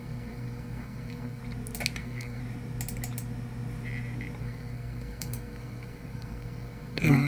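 A few sparse computer mouse clicks over a steady low electrical hum, with a brief louder sound near the end.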